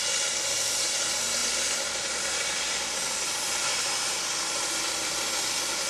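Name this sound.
machinery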